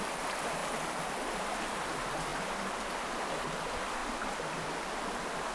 Soundscapes > Nature
A light brook rushing through Fern Canyon in the Redwoods of Northern California. Recorded with a Tascam d-05 field recorder